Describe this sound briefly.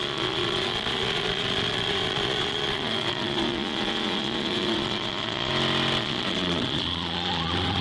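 Holden WB ute's 355 cubic-inch V8 held at high revs in a burnout, its rear tyres spinning and squealing on concrete.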